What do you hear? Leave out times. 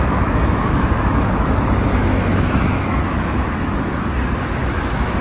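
Steady city road traffic: a continuous wash of passing cars' engines and tyres. One vehicle passes louder.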